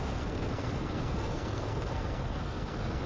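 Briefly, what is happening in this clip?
Go-kart engine running hard on track, its note rising and falling as the kart speeds up and slows through the corners. Wind rushes over the helmet-mounted microphone.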